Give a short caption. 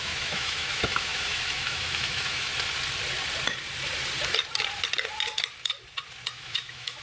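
Food frying in a pan.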